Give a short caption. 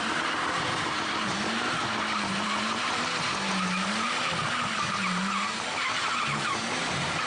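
Nissan Laurel C34's turbocharged RB25DET straight-six revving high during a burnout, the revs dipping and climbing again over and over, with the rear tyres spinning and squealing on the tarmac.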